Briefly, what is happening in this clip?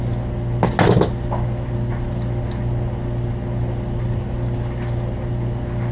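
Steady low hum throughout, with sharp metal clanks of tools and winch motor parts being handled on the bench.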